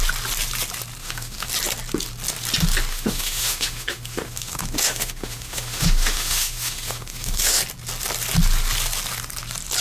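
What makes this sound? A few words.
card pack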